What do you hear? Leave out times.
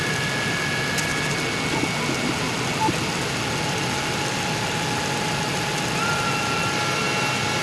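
Bambu Lab A1 3D printer running a print: its motors whine in steady tones that jump between pitches as the print head moves, over a steady whir.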